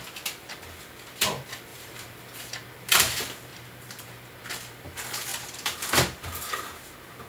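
Scattered knocks, clacks and rustling of objects being handled and rummaged through off to the side, as someone looks for a CD. The two loudest knocks come a little before halfway and about three-quarters of the way through.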